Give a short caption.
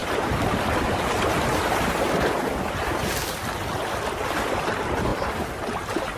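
Strong wind blowing across the microphone, a steady rushing noise.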